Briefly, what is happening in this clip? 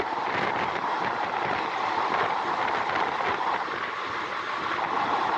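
Steady running noise of a train heard from an open carriage window, mixed with the wheel and rail noise of a long freight train of BOXN open wagons passing on the adjacent track. The noise stays steady, with a few shifts in tone.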